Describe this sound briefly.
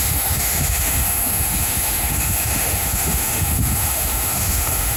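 Rebuilt Bulleid West Country class steam locomotive 34028 Eddystone standing in steam, with a steady hiss of escaping steam throughout. Wind buffets the microphone.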